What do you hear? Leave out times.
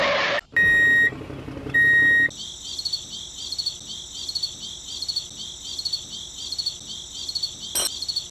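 Tractor engine sound running steadily.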